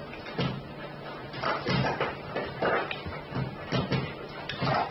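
A Cane Corso eating dry kibble from a stainless steel bowl on the floor: irregular clinks and knocks, about two a second, as its muzzle pushes the kibble and the bowl about.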